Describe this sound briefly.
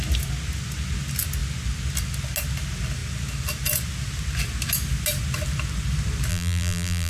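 Scattered light clicks and clinks of a small screwdriver, tiny screws and aluminium enclosure parts being handled.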